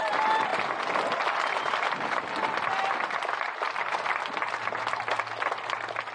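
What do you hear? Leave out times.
Crowd applauding.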